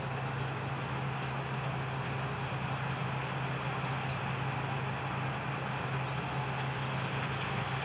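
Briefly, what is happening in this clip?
New Holland CX820 combine harvester running steadily as it cuts wheat: an even engine and threshing drone with a strong low hum.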